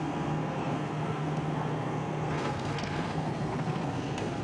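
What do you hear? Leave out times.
Airbus A300 cabin noise on the runway.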